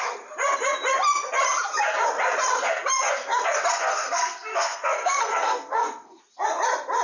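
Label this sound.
dog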